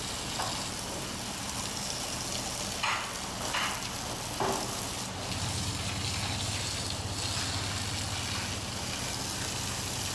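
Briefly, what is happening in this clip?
Car wash high-pressure wand spraying water onto a pickup truck's body and the concrete floor: a steady hiss over a low hum.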